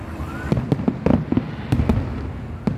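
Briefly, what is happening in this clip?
Aerial fireworks display: many shells bursting in a quick, irregular run of bangs and crackles.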